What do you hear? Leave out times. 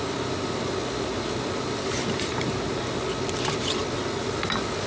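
Steady faint background hiss with a few faint clicks and taps as a kitchen knife cuts through a plucked quail carcass on a wooden chopping block.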